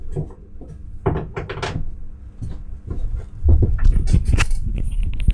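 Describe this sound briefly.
Small clicks and knocks of parts being handled on a silicone repair mat.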